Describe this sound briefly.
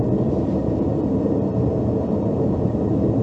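Steady low mechanical drone.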